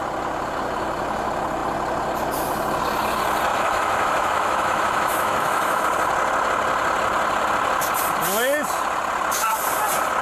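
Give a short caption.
A heavy tow truck's engine running steadily to drive its hydraulic winch, pulling a stuck utility truck out on the cable.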